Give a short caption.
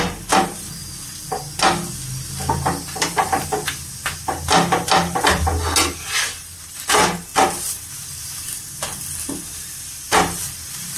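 Paratha frying in oil on a nonstick tawa, sizzling, with irregular scrapes and taps of a steel spatula pressing it against the pan.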